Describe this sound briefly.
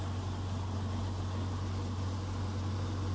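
Tractor-driven multi-crop thresher running steadily under load as crop is fed in. A Kubota MU5501's 55 hp diesel engine powers the threshing drum and fans, giving a constant low engine drone under a loud, even rush of machinery noise.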